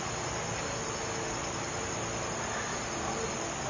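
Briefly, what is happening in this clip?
Steady high-pitched chorus of crickets trilling with an even, fast pulse.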